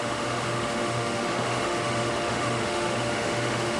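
Refrigeration condensing unit running, with its newly replaced compressor and condenser fan, just after charging with R407F: a steady mechanical hum with a faint steady high tone.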